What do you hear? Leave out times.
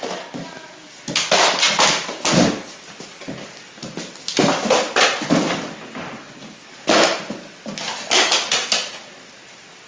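A ridgeback puppy scrambling and leaping on a tiled floor while it plays with a balloon: irregular bursts of claws clicking and scrabbling on the tiles, with knocks and bumps.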